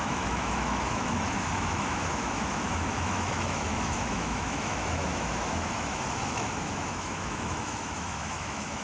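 Washworld High Velocity touchless car wash running in the bay: a steady noise of its pumps, spray and gantry machinery, with a low rumble underneath.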